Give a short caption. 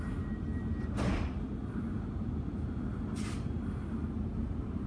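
Steady low rumble inside a suburban electric train carriage.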